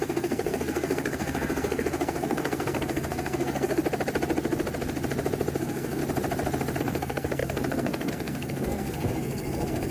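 Robinson R44 helicopter's main rotor and engine running steadily while it hovers low to land, with a fast, even beat from the blades.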